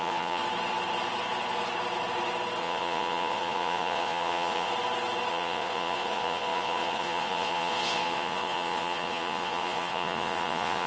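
Force International knee mill running steadily, its spindle motor and drive giving a continuous hum with a whine.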